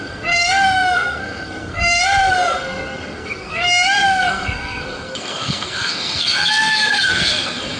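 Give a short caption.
Indian peafowl calling in series of short, arching calls, several in quick succession and repeated throughout, with smaller birds chirping densely behind for much of it.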